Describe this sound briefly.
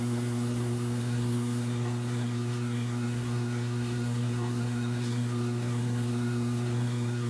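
Low, steady mains hum from a 175-watt mercury vapor light fixture's magnetic ballast while a freshly started mercury vapor bulb warms up toward full power; the hum slowly grows louder.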